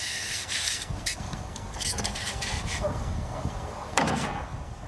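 Hammer blows on a length of 2x4 held against the edge of a steel-skinned structural insulated panel: several knocks, the heaviest about four seconds in. The blows drive home a section of the snap-together seam that has not snapped all the way in.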